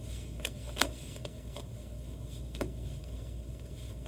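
Topps Chrome trading cards being handled and flipped through by hand: about six quiet, sharp clicks and ticks, the loudest about a second in, over a faint low hum.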